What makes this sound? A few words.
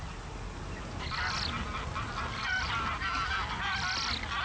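geese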